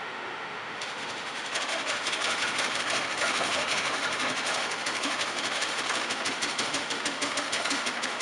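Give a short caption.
A balloon whisk beating whipping cream by hand in a bowl chilled over ice water.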